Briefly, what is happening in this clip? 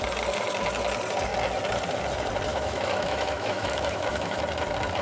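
Electric meat grinder running steadily while grinding hard lollipop candy: a constant motor hum with many small clicks and crunches as the candy is crushed to powder.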